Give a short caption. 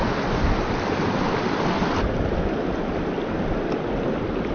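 Fast-flowing mountain stream rushing steadily, running high after snowmelt.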